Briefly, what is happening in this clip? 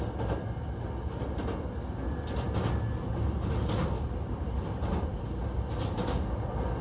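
Hankyu 1300 series electric train running at speed, heard from inside the car: a steady rumble of wheels on rail with repeated clacks as the wheels cross rail joints. There is a faint steady whine from its Toyo IGBT traction inverter.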